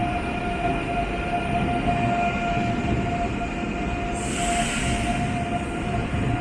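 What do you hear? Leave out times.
Dutch NS electric passenger trains in a station.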